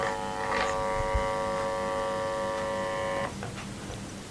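Steady electrical buzz with several overtones from the speaker just powered on through its newly fitted PAM8610 class D amplifier board, cutting off suddenly about three and a half seconds in and leaving a fainter low hum. A few faint ticks sound over it.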